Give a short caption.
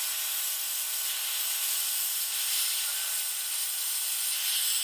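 Torch gouging old weld and cracked steel out of the grapple ear mount on a John Deere 748H skidder: a steady, noisy hiss.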